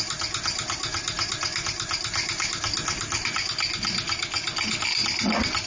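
Mamod Centurion model steam traction engine running on live steam, its double-acting piston valve cylinder beating out rapid, even chuffs of about seven a second up the chimney while it works under the load of a belt-driven Blue Thunder generator.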